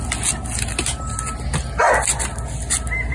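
A single short, loud animal call about two seconds in, over a faint steady low hum.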